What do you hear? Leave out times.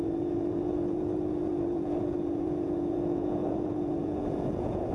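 A 1996 Honda CG 125 Titan's single-cylinder four-stroke engine running at a steady cruise, its pitch holding almost level, with wind rushing over the action-camera microphone.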